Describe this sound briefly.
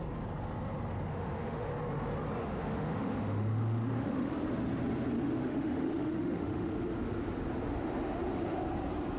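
A JR Shikoku diesel railcar's engine idling with a steady low hum at the platform.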